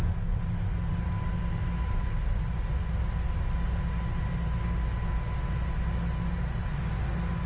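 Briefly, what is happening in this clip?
TTC Line 1 Toronto Rocket subway train running through the tunnel, heard from inside the car: a steady low rumble of wheels and traction motors.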